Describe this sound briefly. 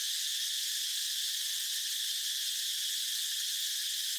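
A steady, unbroken, high-pitched insect chorus, dense and loud, with no pauses or changes.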